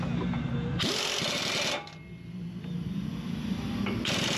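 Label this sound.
impact wrench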